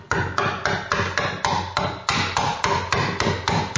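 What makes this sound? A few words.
mallet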